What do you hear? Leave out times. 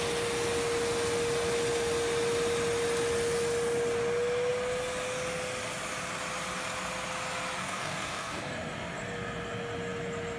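Steam-vacuum cleaner running, its vacuum motor giving a steady whine that shifts slightly in pitch a few times.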